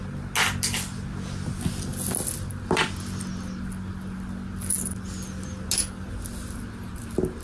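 Light clinks and taps of costume jewelry being handled and set down, about six small knocks with the loudest about two and a half seconds in, over a faint low hum.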